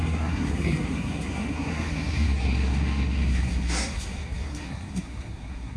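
Ford pickup truck running as it tows a long flatbed trailer loaded with round hay bales past, a steady low rumble that is loudest in the middle and eases off over the last couple of seconds.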